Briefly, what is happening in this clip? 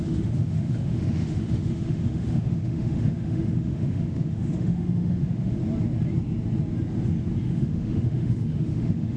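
Steady cabin noise of a Boeing 777-200LR in its climb after takeoff, heard inside the cabin: the deep, even rumble of its GE90 turbofans at climb power mixed with the rush of air past the fuselage.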